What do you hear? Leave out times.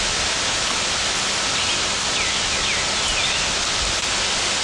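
Steady outdoor rushing noise with a few short bird chirps.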